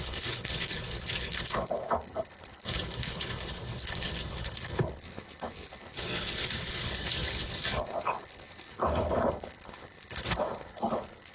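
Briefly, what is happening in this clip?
Cooked rice sizzling on a hot oiled electric griddle, a steady high crackling hiss that starts abruptly as the rice goes on. Sharp scrapes and taps of a metal spatula spreading the rice come and go over it.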